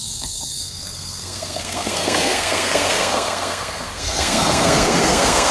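Small waves washing up onto a pebble beach, a rushing wash that swells and is loudest in the last part.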